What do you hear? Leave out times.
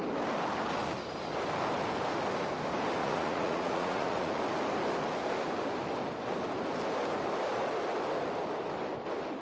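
Loud wind roar buffeting a camera microphone, the rush of air typical of a skydiving freefall.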